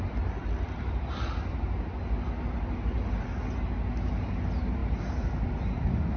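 Steady low rumble with a faint steady hum, and a few short faint hisses.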